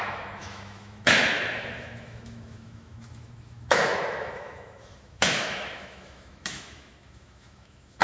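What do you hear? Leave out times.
Hand and forearm strikes landing on a student's body in a kung fu body-conditioning drill.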